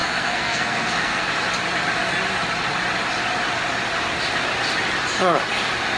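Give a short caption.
Electric floor fan running with a steady, unchanging whir and a faint constant hum.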